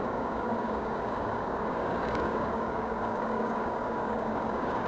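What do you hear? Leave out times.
Steady engine drone and tyre noise from inside a moving car's cabin on a wet road.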